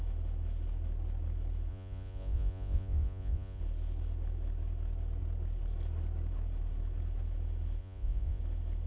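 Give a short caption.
Peugeot 106 rally car's four-cylinder engine idling steadily with a low drone, heard from inside the stripped cabin while the car stands still.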